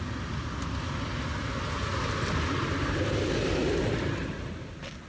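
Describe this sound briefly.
2018 Toyota 4Runner TRD Off-Road's 4.0-litre V6 engine running low as the truck crawls up a sandy trail.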